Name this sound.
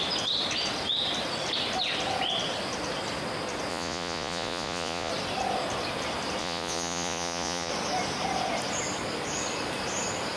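rooster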